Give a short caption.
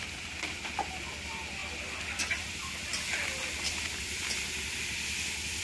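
Food sizzling steadily as it fries in a hot pan.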